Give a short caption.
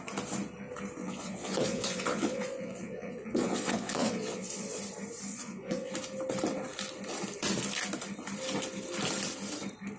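Plastic wrapping being peeled and torn off a cardboard mattress box.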